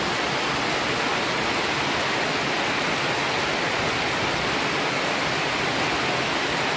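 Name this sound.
rain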